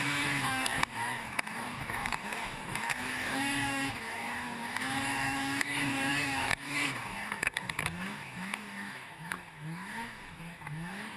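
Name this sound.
snowmobile engine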